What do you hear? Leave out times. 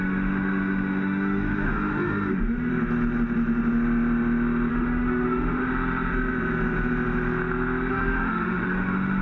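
A Triumph Speed Triple RS 1050's three-cylinder engine heard on the move under load. Its pitch rises and falls with the throttle, with several sudden jumps in pitch at gear changes.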